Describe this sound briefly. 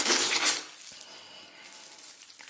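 Close-miked eating sounds.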